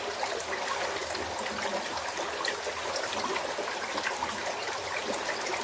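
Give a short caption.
A small rocky creek trickling steadily as water runs over and under the rocks.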